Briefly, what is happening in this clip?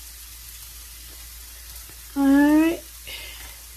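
Mushrooms sautéing in olive oil in a pan, sizzling steadily.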